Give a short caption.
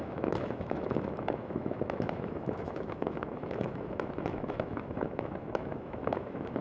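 Fireworks display going off.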